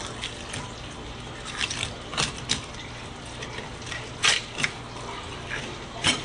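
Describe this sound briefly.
Water running and splashing at a kitchen sink, under scattered sharp knocks and scrapes of a knife on a plastic cutting board while a red sea bream is filleted.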